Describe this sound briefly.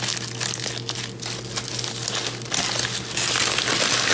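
Foil sandwich wrapper crinkling and crackling as it is unwrapped by hand and opened out flat, with a few brief pauses.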